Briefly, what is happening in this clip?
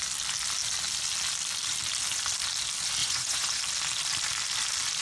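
Pieces of koi mach (climbing perch) frying in hot oil. A steady sizzle runs throughout, with constant small crackles and pops of spitting oil.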